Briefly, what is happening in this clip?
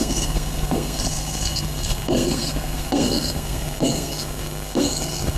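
Drawing strokes on the glass screen of an interactive touchscreen board.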